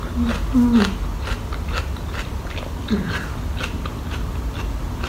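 Raw onion being chewed with the mouth closed: faint, irregular crunches, with a couple of short hums from the eater about half a second in and again about two and a half seconds in.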